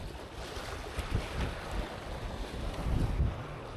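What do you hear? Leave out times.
Wind buffeting the microphone over waves washing on a beach, with several louder surges.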